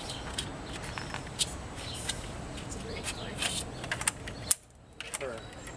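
Indistinct background voices with scattered sharp clicks and knocks, the loudest click just before the end; the sound cuts out suddenly for about half a second right after it.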